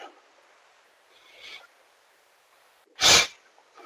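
A single short, sharp burst of breath from a person, about three seconds in and the loudest sound here, with faint low noises before it.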